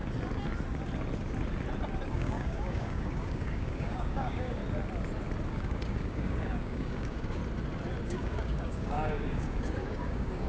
Hbf Bremen - square ambience
Bremen Hbf, main station, Sunday evening ambience on square
(Sony PCM D50, DPA4060)